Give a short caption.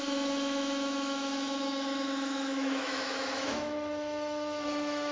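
Hydraulic press pump running with a steady hum as it squeezes a tin cube flat and the load climbs past 100 tonnes.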